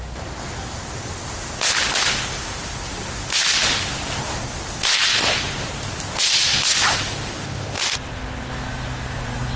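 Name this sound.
whip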